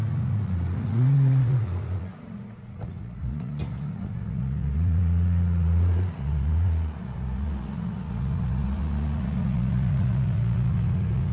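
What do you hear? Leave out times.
Lifted off-road Jeep's engine revving up and down under load as it crawls over rocks.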